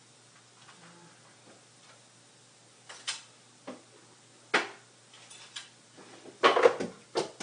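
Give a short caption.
Scattered knocks and clatters from someone rummaging through things while searching for a misplaced balisong knife.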